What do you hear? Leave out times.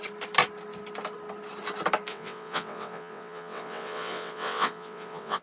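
Scattered clicks, taps and knocks of particleboard panels and fittings being handled and pushed together during flat-pack desk assembly.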